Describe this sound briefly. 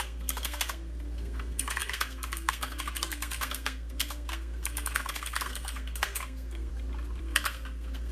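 Fast typing on a Marvo Scorpion KG965G gaming keyboard: a dense, uneven run of key clicks and clacks as the keys are tested.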